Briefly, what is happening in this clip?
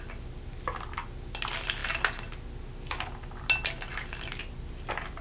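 Ice cubes clinking against a glass bowl as they are scooped with a plastic spoon and tipped into a pitcher of parsley water, in several separate bursts of clatter.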